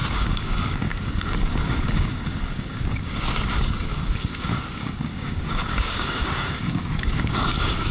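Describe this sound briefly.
Wind rushing over a GoPro camera's microphone during a downhill ski run.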